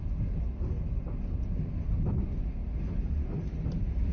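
Steady low rumble inside a moving passenger train carriage as the train pulls away from a station, with a few faint knocks.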